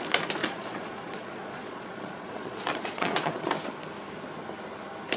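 Large paper park map rustling and crackling as it is opened out and handled: a few soft crackles soon after the start, more about two and a half seconds in, and a louder patch near the end.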